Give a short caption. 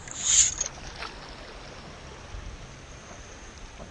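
Shallow water splashing and sloshing around wading legs and a sand scoop being worked in the bay bottom.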